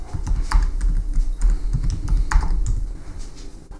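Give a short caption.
Typing on a computer keyboard: a run of scattered, uneven keystrokes entering a short terminal command.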